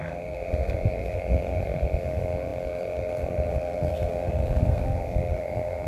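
A steady hum of two held tones, one low and one high, over an uneven low rumble.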